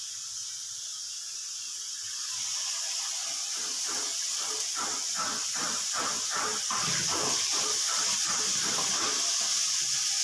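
Chopped onion, tomato and herbs sizzling in oil in an aluminium kadai, with a spoon scraping and stirring through the pan about two or three strokes a second from about three and a half seconds in. The sizzle grows louder as the mixture is stirred.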